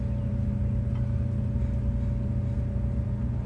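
A ferry's engines droning steadily: a deep, even rumble with a constant hum on top.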